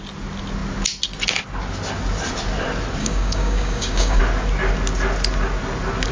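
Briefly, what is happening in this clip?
Scissors snipping.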